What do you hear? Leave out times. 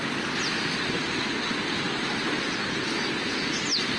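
Steady outdoor background hiss with a few short, high chirps and ticks over it.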